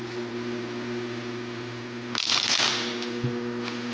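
A steady low background hum, with a brief cluster of sharp rustling clicks about two and a half seconds in and a soft thump shortly after.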